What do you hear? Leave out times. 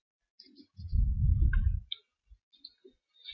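Computer keyboard typing and mouse clicks: scattered light clicks.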